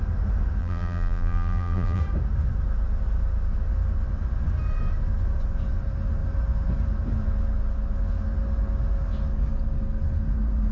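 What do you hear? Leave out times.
Train running along the line, heard from on board as a steady low rumble with an engine drone.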